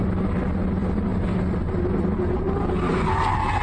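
Steady engine and road noise heard from inside a moving car. About three seconds in, tyres begin a high squeal that falls slightly in pitch, as a vehicle skids under hard braking.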